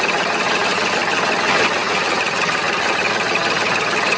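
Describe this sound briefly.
A motor running steadily at a constant speed.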